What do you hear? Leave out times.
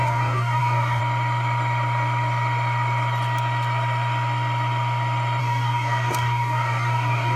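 Steady machine hum from the soldering bench equipment, a board preheater's fan and a soldering station running.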